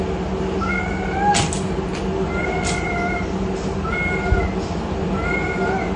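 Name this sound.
kitten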